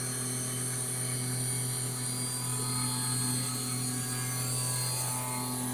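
CNC router spindle running steadily as its tapered bit carves stone: a constant machine hum with a high hiss, with no change in pitch.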